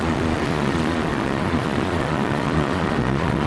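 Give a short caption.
Four-engined Boeing 747-400 jet, Rolls-Royce RB211 engines, roaring as it climbs away overhead under go-around thrust, the roar slowly growing louder as it nears.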